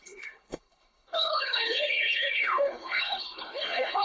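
Snow leopard calling at close range: a long, high, wavering meow-like call starting about a second in, followed by rougher, arching calls that run on past the end.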